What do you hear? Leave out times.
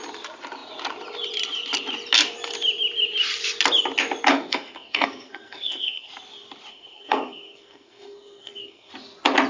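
Scattered clicks, taps and short rattles of a hand screwdriver and plastic parts as a top-loading washing machine's casing is taken apart.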